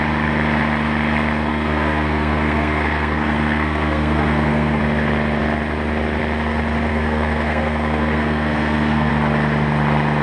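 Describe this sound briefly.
Bell 47 G2 helicopter running on the ground, its piston engine and turning rotor making a steady drone.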